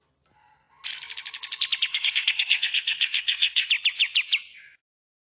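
Kapas tembak bulbul singing its rapid-fire 'tembak' trill: a fast run of about ten sharp notes a second, starting high and sliding down in pitch, then holding steady for about three seconds before stopping.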